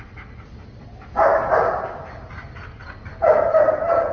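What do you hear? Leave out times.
A large protection dog barking.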